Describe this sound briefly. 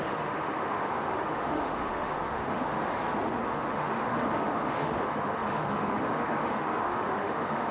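A few short, sharp knocks and clinks of metal engine parts being handled on a V8 block during assembly.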